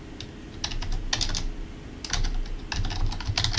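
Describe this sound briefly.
Computer keyboard keys clicking in irregular short bursts as a line of text is typed.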